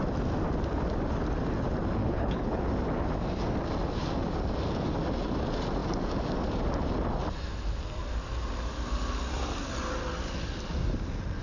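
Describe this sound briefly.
Heavy wind buffeting on a handlebar-height action camera's microphones as a road bike rides through city traffic.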